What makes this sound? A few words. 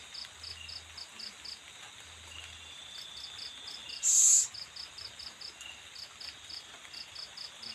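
cricket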